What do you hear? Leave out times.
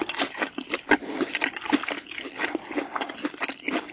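Close-miked chewing of a crunchy fried chicken drumstick in spicy sauce.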